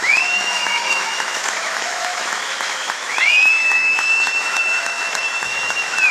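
Concert audience applauding, with high piercing whistles: a short one about half a second in and a long one of about three seconds starting about three and a half seconds in.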